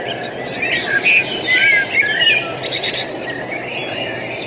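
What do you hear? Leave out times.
Many small birds chirping and singing at once, a dense, constant tangle of short high calls and trills with no single bird standing out.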